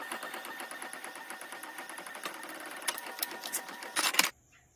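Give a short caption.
Canon PIXMA iP2770 inkjet printer printing a page: the print head and paper feed run with a fast, even ticking.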